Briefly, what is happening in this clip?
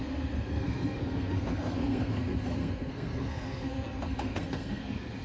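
Double-stack container freight train passing close by: a steady loud rumble of the cars rolling on the rails.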